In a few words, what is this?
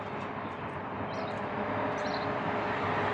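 traffic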